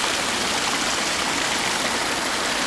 Washington Park, South Doctor Martin Luther King Junior Drive, Chicago, IL, USA - fountain